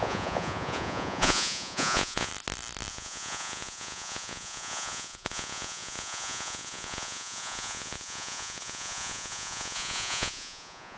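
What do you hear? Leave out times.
MIG welder with argon-CO2 shielding gas running a bead on steel channel.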